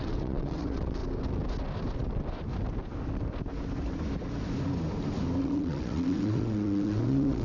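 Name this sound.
jet ski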